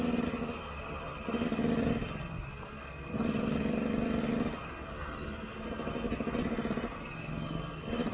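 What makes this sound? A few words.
motorcycle engine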